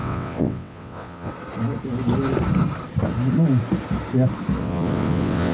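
Men talking quietly in low voices, with a single sharp click about half a second in.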